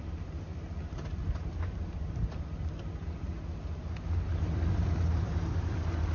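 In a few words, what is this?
vehicle engine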